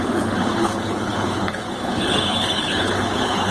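A steady background hum and hiss, with a few soft knife taps on a wooden chopping board as fresh dill leaves are chopped.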